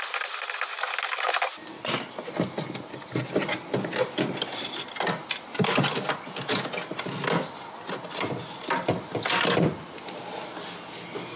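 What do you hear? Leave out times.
Hand work inside a car door: a small Torx screwdriver undoing the stock door speaker's screws and the speaker being pulled out, giving irregular clicks, taps and light rattles of metal and plastic.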